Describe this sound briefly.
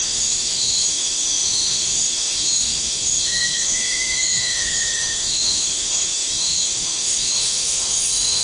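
Rainforest insect chorus.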